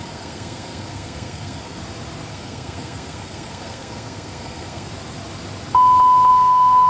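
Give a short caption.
A320 flight-simulator cockpit with a steady rushing background noise.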